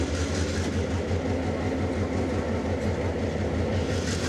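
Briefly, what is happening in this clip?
NOHAB-built DSB MY class diesel-electric locomotive MY 1101, its GM EMD 567 V16 two-stroke diesel running steadily under load while pulling the train, heard from the coach behind.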